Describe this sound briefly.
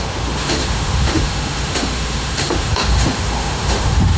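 Canal lock paddle gear being wound up with a windlass.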